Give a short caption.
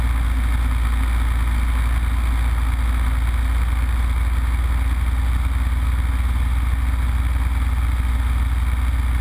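Yak-52's nine-cylinder Vedeneyev M-14P radial engine and propeller running steadily in flight, a deep, even drone heard inside the closed cockpit canopy.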